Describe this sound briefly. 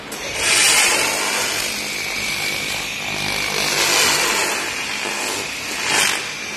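Handheld fiber laser welder at work.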